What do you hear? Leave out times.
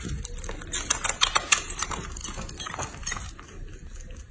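Piglet sucking milk from a feeding bottle, many quick clicks of sucking.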